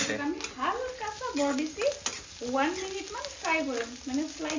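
Sliced onions sizzling in hot oil in an iron kadai while a steel spatula stirs and scrapes the pan, with a few sharp clicks and a wavering pitched squeal that rises and falls with the strokes.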